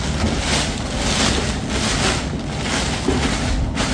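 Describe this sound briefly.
Soft rustling and handling sounds as the plastic body of a cordless stick vacuum is turned over and shown, with a few short swishes and a couple of faint clicks; the vacuum is not running.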